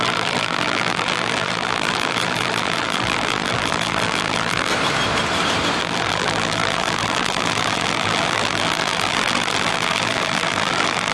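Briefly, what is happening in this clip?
O-gauge model freight cars rolling on three-rail track: a steady, even rumble and clatter of metal wheels on the rails.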